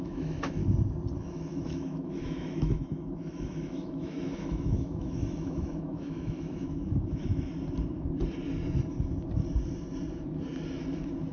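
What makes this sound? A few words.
footsteps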